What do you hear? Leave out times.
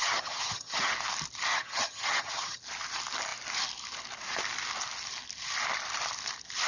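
Close-up crinkling and crushing of a white sheet squeezed in the hand around a twisted metal spinner rod: a dense, continuous crackle.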